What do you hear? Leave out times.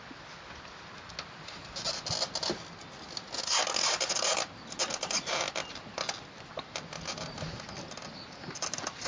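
DeWalt cordless drill drilling a hole for the battery switch's mounting screws: two short blips of the trigger.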